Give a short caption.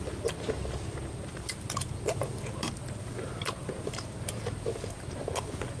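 Crunching and chewing of fish-sauce-fried chicken tails: many sharp, irregular crackles and clicks over a steady low hum.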